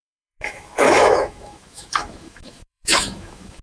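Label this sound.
chewing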